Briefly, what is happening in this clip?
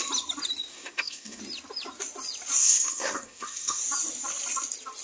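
Chickens clucking now and then.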